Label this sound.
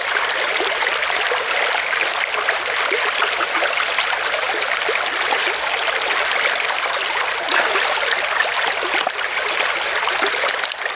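stream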